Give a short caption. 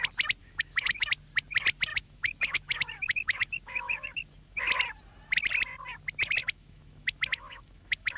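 Quail calling: rapid bursts of short, sharp notes, repeated over and over with brief pauses, over a low steady hum. This is a recorded quail call of the kind played as a lure to draw quail into nets.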